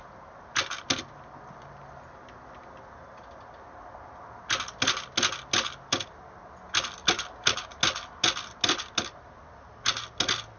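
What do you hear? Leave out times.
Scale model 1964 Impala lowrider hopper bouncing on a glass tabletop.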